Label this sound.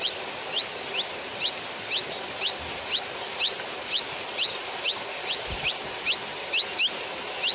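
bird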